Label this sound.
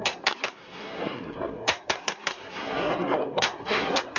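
rifle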